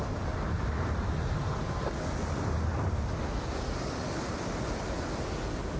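Strong wind from a large nearby tornado blowing over the microphone: a steady, deep rushing roar that stays even throughout.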